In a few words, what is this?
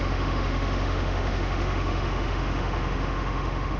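skid steer engine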